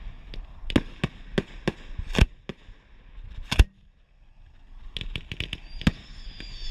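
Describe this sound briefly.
Fireworks shells firing from mortar racks close by: dozens of sharp bangs in quick, irregular succession, several bunched together at times, with crackling hiss between them.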